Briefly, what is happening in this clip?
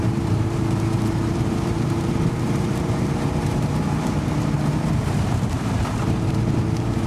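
Car engine running, heard from inside the cabin.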